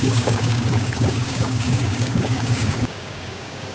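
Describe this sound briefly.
Boat's inboard engine idling with a steady low hum while the boat goes ahead very slowly, with a few knocks on deck.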